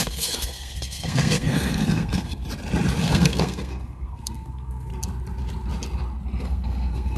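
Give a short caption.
Scraping, rustling and clicking handling noises over a steady low rumble.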